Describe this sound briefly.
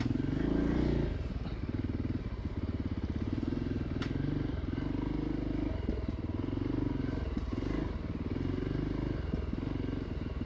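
Single-cylinder dual-sport motorcycle engine running at low speed, with the throttle opened in short bursts several times.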